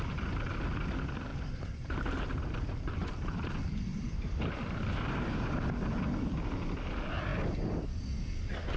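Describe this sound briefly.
Mountain bike rolling fast down a dirt trail: tyre rumble and wind rushing over an action camera, steady and loud, with several brief dips where the rushing noise drops away.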